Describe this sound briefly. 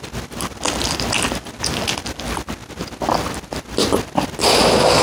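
Hubba Bubba bubble gum being chewed open-mouthed: wet smacks and clicks of lips and tongue.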